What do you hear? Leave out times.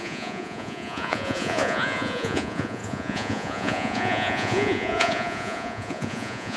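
Ice hockey game sound in a rink: skates scraping the ice and sticks and puck clacking.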